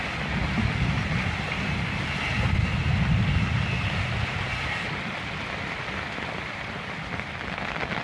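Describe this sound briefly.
Steady hiss of rain together with muddy floodwater rushing over rocks and ground.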